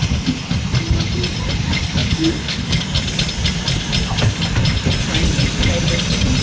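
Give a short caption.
LMS Black Five steam locomotive approaching with its train, its steam and wheels-on-rail running growing steadily louder as it nears.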